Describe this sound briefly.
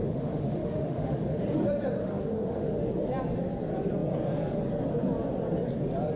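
Indistinct voices of several people talking at once, a steady murmur of conversation with no clear words.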